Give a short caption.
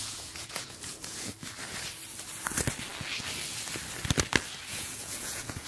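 Close-miked ASMR trigger sounds.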